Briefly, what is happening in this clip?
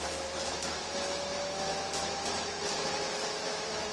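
Cabin noise of a Wright Eclipse single-deck bus on the move: engine and drivetrain running.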